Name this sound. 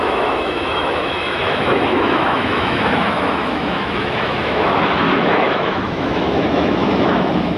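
jet aircraft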